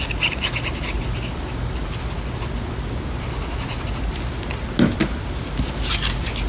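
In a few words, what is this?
paper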